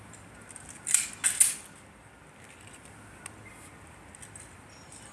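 Two sharp metallic clacks about half a second apart, from a Tomb Guard's rifle being handled during the rifle inspection.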